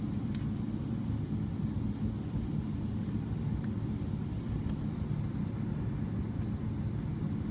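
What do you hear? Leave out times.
Steady low rumble of a Boeing 777-300ER taxiing, heard inside the passenger cabin, its GE90-115B engines at taxi power.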